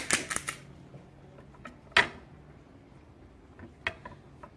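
Hand-twisted salt grinder clicking rapidly as salt is ground over zucchini strips, stopping just under a second in. After that come a few separate light clicks and knocks, the sharpest about two seconds in.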